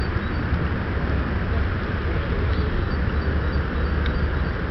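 Steady wind noise buffeting the microphone, a low fluttering rumble, with a few faint short high chirps scattered through it.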